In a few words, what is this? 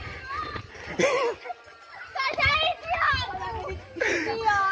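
children's voices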